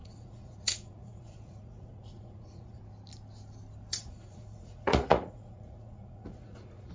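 Folding knives being handled on a rubber mat: a few short metallic clicks and light knocks, the loudest a double knock about four and a half seconds in, over a faint steady low hum.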